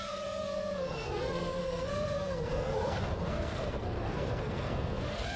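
FPV racing quadcopter's motors whining at high speed, the pitch swooping up and down several times as the throttle changes, over wind rush.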